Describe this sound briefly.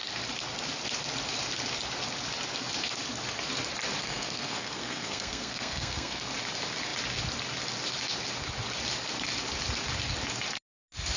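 Steady rain falling on the ground, an even hiss of drops throughout.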